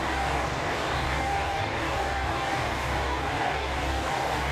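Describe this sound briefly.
JR Shikoku 2000 series diesel railcar idling at a station platform with a low, even pulse.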